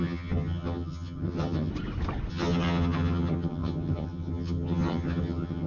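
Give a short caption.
Small boat on open sea water, with a low rumble, wind buffeting the microphone and several irregular sharp knocks.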